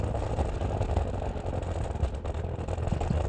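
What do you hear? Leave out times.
Ride on an electric scooter.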